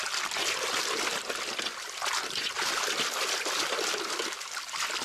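A hand swishing and scrubbing a toy truck in a basin of muddy water: constant splashing and sloshing.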